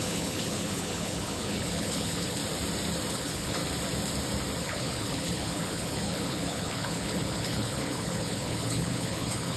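Chopped onions sizzling steadily in hot ghee in a wok.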